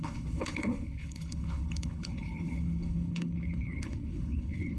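Metal hand tools clinking as a 12 mm socket and chrome extension are picked up and fitted together. There are two sharp clinks about a second in, then lighter taps.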